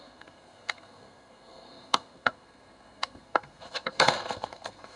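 Handling noise: scattered sharp clicks and knocks, a few seconds apart at first, then a quick run of clicks and a brief clatter about four seconds in.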